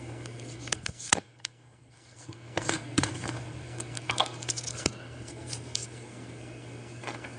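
A series of sharp clicks and knocks from close handling, in small clusters with a short quieter gap about one and a half seconds in, over a steady low hum.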